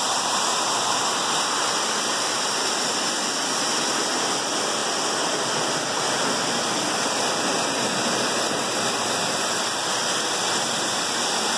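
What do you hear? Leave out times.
Several Lionel O-gauge toy trains running at once on tinplate track: a steady, even rushing rumble of their motors and steel wheels.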